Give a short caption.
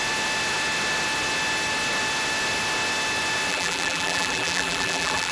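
Onboard recording of a Hardcore 44 FPV wing's Cobra 2814 brushless motor and APC 6x5.5 propeller at speed: a steady high whine under a loud, even rush of wind on the microphone.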